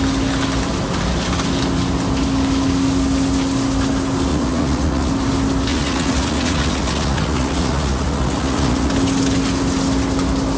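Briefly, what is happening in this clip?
Steady hum of a ship's machinery with one constant tone that fades out and back a few times, over an even rushing noise like running water.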